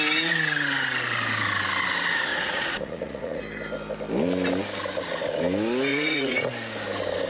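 Stihl clearing saw's engine revving up and easing back as its blade cuts through brush. It drops to a lower, quieter speed for about a second and a half in the middle, then revs up again and eases off near the end.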